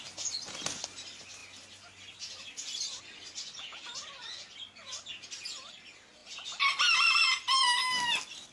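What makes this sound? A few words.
rooster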